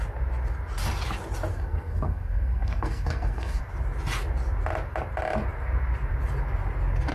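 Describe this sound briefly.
Pages of a graphic novel being turned.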